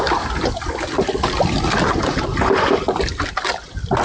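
Knife cutting bait on a wooden cutting board, making irregular light knocks, over water sloshing against the boat.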